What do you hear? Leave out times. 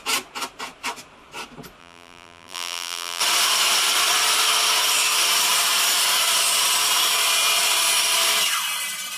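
A cordless driver running in short bursts, driving screws into wood.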